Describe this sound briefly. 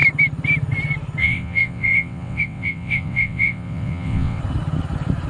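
Steady low hum of a moving vehicle.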